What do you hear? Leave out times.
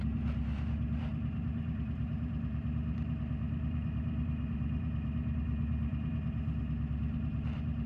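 Ford E350's 7.3 L Power Stroke V8 turbo-diesel, fitted with a Holset HX50 turbo and dual 5-inch exhaust, idling steadily at the tailpipes.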